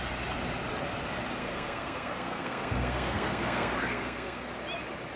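Sea surf washing onto a beach as a steady hiss of breaking waves, with a low rumble underneath.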